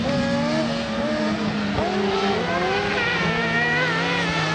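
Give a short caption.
Several kartcross buggies' engines racing together, revving hard, their pitch climbing and dropping again and again over one another.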